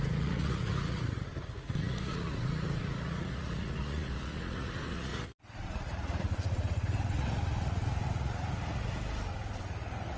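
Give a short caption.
Honda motorcycle engine running and revving up and down as the bike is ridden over a rough, rocky dirt track.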